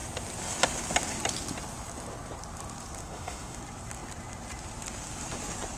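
Dry grass crackling and rustling as a power wheelchair drives through it. Sharp snaps stand out about half a second in.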